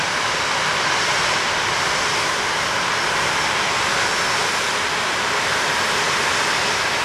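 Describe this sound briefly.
Boeing 737-800's CFM56-7B jet engines running: a loud, steady rushing noise with a faint high whine over it.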